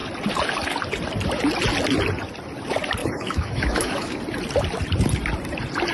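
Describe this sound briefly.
Shallow river water rippling over rocks, broken by irregular small splashes as a coho salmon thrashes through the shallows.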